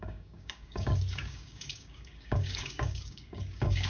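Water poured from a small plastic pail into a ceramic vessel sink, splashing in several uneven gushes.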